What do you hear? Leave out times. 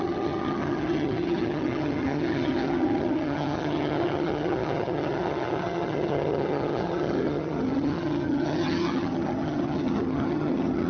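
Several motorcycle-engined dwarf race cars running together, their high engine notes rising and falling and overlapping as they lap.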